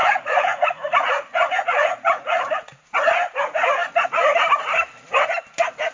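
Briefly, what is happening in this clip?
A pack of hunting dogs barking in fast, overlapping volleys with a few brief lulls, holding a wild boar at bay.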